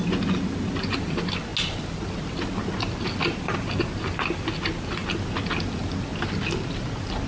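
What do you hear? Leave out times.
Close-up chewing and mouth smacks of a person eating, with scattered short clicks of a wooden spoon and fork against a frying pan.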